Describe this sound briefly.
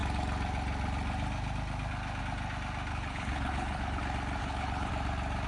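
New Holland 3630 tractor's three-cylinder diesel engine running under load as the tractor reverses. Its low engine note rises and eases several times as the throttle changes.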